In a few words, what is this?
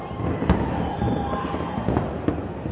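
fireworks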